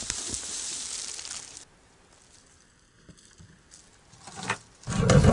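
Rustling and scraping of soil and forest litter being worked by hand. After a short near-silent pause, a loud grating scrape and knock near the end as stone slabs are fitted together for a hearth.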